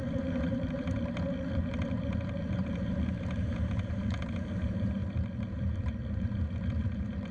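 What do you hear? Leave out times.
Wind buffeting the microphone of a handlebar-mounted camera on a moving bicycle.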